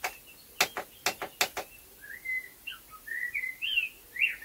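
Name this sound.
bird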